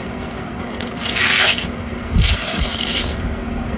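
Handling of a robot vacuum's plastic mop plate and its cloth mop pad: rustling and rubbing of cloth against plastic in two bursts, about a second in and again around two and a half seconds in.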